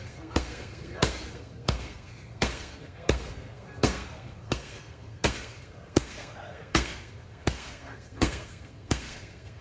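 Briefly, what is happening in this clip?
Boxing gloves slamming into a hand-held heavy bag.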